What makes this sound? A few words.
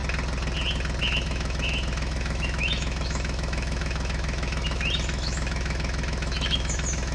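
tractor engine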